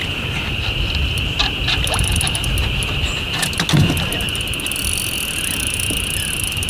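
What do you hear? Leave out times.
Steady high-pitched insect drone.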